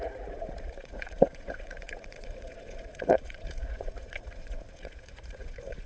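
Muffled underwater water noise heard through a waterproof camera housing, with scattered faint clicks and two sharper knocks about one and a half and three and a half seconds in; the sound cuts off shortly before the end.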